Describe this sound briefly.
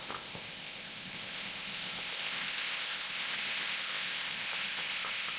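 Vegetables and sliced pork sizzling on a large hot cauldron-lid griddle while a wooden spatula stirs them.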